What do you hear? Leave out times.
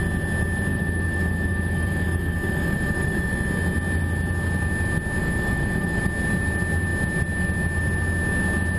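Helicopter in flight heard from inside the cabin: a loud, steady drone of the engine and rotors with a constant high whine on top.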